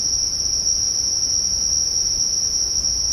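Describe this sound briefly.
Crickets chirping quietly in a steady, unbroken high chorus.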